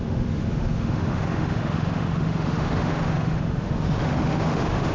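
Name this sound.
ocean waves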